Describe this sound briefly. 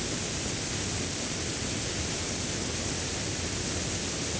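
Compressed air hissing steadily out of a paint spray gun held at full trigger, fed through a drilled-out 1/4-inch quick-connect fitting as the compressor tank bleeds down toward 120 psi. An even, unbroken hiss.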